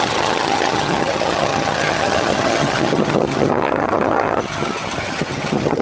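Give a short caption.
Vintage car engines running as cars roll past at low speed.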